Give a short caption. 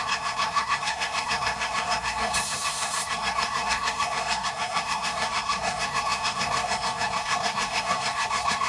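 A 4-inch side milling cutter on a Tormach PCNC 1100 mill cutting slots into an aluminum heat sink, a steady, fast-pulsing cutting sound.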